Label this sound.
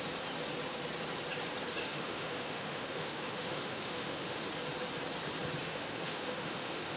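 insect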